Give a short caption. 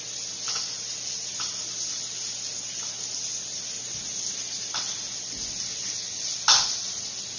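Food sizzling steadily in a frying pan.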